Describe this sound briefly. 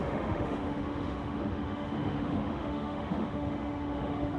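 Onboard running sound of a refurbished JR E231-series electric commuter train at a steady speed, heard inside a passenger car: continuous rumble and rail noise with a steady low hum.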